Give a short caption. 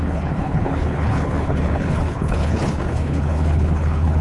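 Scania N94UD double-decker bus under way, heard on board: the engine drones loud and steady over road noise, its pitch stepping up and down several times as the bus speeds up and slows.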